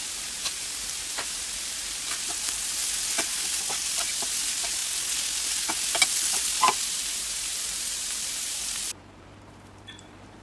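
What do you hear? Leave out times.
Chopped onion and green pepper frying in butter in a nonstick frying pan, sizzling loudly with the clicks and scrapes of stirring.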